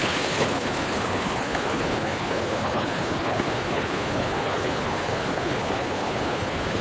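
Steady rushing of a river running over rocks and small rapids, with one short click near the end.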